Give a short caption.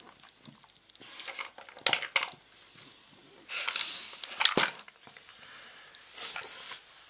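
A dog eating dry kibble from a plastic slow-feeder bowl: irregular clicks, rattles and scrapes as it noses the kibble around the pegs, with crunching as it chews.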